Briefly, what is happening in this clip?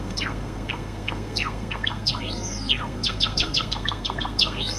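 Java sparrow singing.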